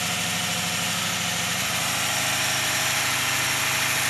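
Freshly installed Chevrolet V8 with a four-barrel carburetor idling steadily on its first run after the engine swap.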